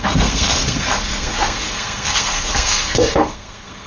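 Cardboard packaging being handled: rustling and scraping of a box and its insert, then two sharp knocks close together about three seconds in.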